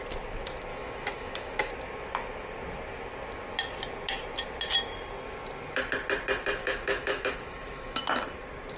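A spoon clinking and scraping against a glass bowl as marinated chicken is scooped out into a pan. The sharp clicks are scattered, with a quick run of about a dozen even taps a little after the middle.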